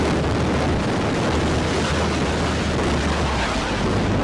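Loud, steady jet engine noise from an F-35B's single F135 turbofan at high power as the jet rolls away down the deck on its short takeoff run.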